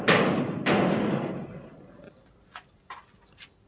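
Painted steel tray of a welded wire-mesh dog cage clattering and scraping against the cage, two loud rattles close together that fade over about a second, followed by a few light clicks.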